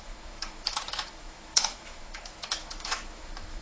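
Typing on a computer keyboard: a run of irregular single keystrokes.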